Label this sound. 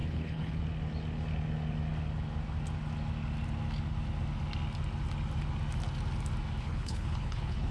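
vehicle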